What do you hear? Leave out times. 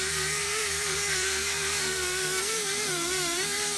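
Ingersoll Rand air die grinder spinning a 3M Roloc plastic-bristle disc against painted, rusty sheet steel, stripping it to bare metal.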